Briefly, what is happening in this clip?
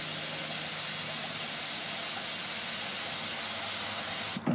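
Compressed air hissing steadily through a gravity-feed spray gun with the trigger held and the nozzle loosened, back-flushing isopropyl alcohol to clean the inside valve assembly.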